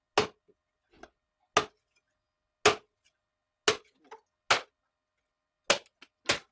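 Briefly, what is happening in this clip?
Competition chopper of ASSAB 88 steel chopping into a hard, thick-walled bamboo stalk resting on a wooden stump.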